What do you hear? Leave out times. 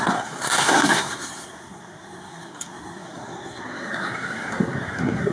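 A large willow tree coming down.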